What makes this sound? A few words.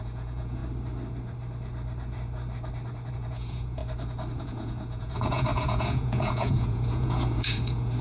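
pencil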